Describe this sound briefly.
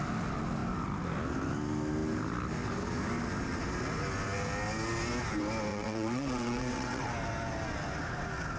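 Motocross bike engine heard from on board while riding a dirt track, revving up in repeated climbing runs through the gears and dropping back off the throttle.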